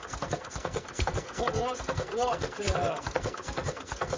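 International Harvester Type M 3 HP hit-and-miss engine running with a fast, even clatter. Its crankcase breather is stuck, so pressure in the crankcase pushes air and oil out of the block.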